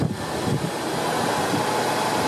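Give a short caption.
Buick 3800 Series II V6 engine running steadily at idle, with a faint steady whine over the engine noise.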